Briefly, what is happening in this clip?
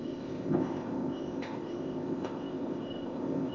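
Cabin sound of a Neoplan AN440LF-ETB electric trolleybus in motion: a steady rumble with a short, high warning beep that keeps repeating.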